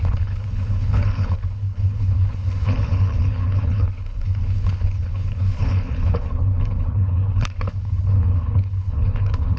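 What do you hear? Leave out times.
Mountain bike rolling over a gravel forest road: a steady low rumble of tyres and wind on the camera microphone, with scattered clicks and rattles from the bike as it goes over bumps.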